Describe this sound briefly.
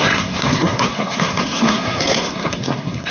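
Bare feet treading wet laundry in a plastic basin of water: a run of irregular squelching, sloshing steps.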